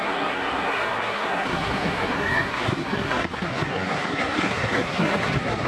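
Steady rushing of wind over the microphone and water, as on a boat at sea, with faint voices in the background toward the end.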